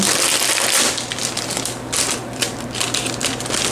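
Crinkling of plastic packaging and a craft moss sheet being handled and unwrapped. It is loudest and densest in the first second, then gives way to scattered short rustles and small taps.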